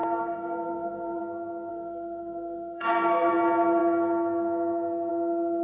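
A bell ringing with a long, slowly fading tone, struck again about two and a half seconds in; the ringing is cut off abruptly at the very end.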